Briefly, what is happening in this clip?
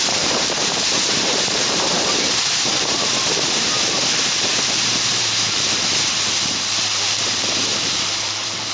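Small ferry boat under way: wind buffeting the microphone over the rush of water along the hull, with the boat's engine running underneath.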